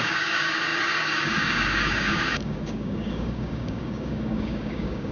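Peckett 0-4-0 tank engine blowing off steam, a loud steady hiss that cuts off suddenly a little over two seconds in. A quieter low steady rumble starts just before the cut and continues after it.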